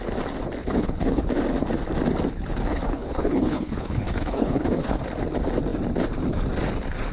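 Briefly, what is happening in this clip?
Mountain bike riding down a snowy trail, heard through a chest-mounted action camera: a continuous rush of wind on the microphone, with tyre noise over snow and the bike rattling over bumps.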